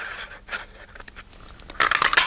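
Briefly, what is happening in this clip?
Card stock and a hand-held paper punch being handled on the craft table: light paper rustles.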